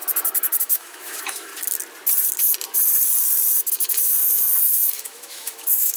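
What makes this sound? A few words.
spray can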